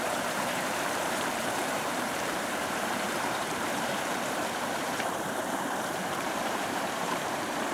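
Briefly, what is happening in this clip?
Shallow rocky river rushing over stones and through riffles: a steady, even rush of flowing water.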